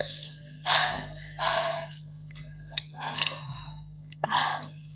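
A person gasping and panting with hissing breaths at the burn of extremely spicy (3x) ramen noodles: several short breathy gusts with pauses between them, a few small clicks, over a steady low hum.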